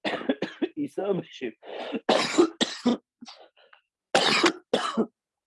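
A man coughing: two pairs of short, harsh coughs, the first pair about halfway through and the second near the end, after a little speech.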